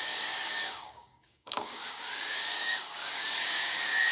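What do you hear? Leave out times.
Handheld blow dryer running.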